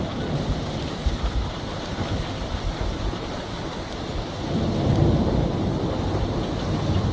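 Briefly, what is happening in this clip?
Thunderstorm: rain falling steadily with thunder rumbling.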